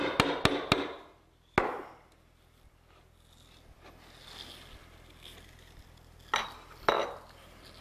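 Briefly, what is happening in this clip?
Hand-tool work on a wooden drawer.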